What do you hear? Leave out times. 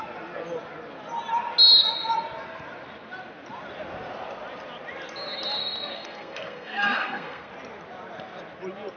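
Wrestling-hall ambience: scattered background voices echoing in a large hall, and dull knocks and slaps from wrestlers on the mats.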